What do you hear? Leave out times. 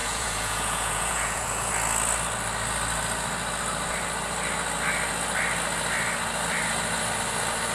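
Mahindra YUVO 575 DI tractor's four-cylinder diesel engine running steadily under load as the tractor works a flooded paddy field.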